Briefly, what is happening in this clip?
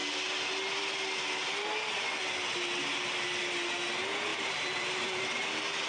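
Stand-mounted electric diamond core drill with a 4-inch core bit running steadily while cutting into concrete. Its steady motor whine dips slightly in pitch now and then.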